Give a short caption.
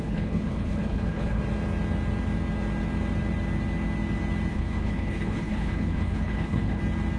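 Aircraft engine drone heard from inside the cabin: a loud, steady hum with several held tones that does not change in pitch.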